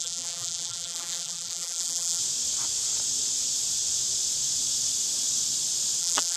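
A steady chorus of summer insects shrilling high and continuously, slightly louder after a couple of seconds. Near the end, a single short click of a putter striking a golf ball.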